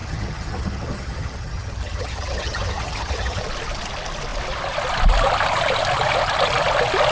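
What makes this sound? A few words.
waterfall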